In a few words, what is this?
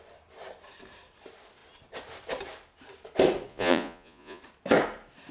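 cordless drill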